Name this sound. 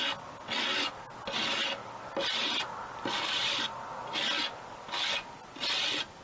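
wire brush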